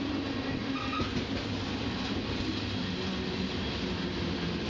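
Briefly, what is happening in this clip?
Freight train running, heard from on board: a loud steady rumble of wheels on rail, thick with clicks and rattles.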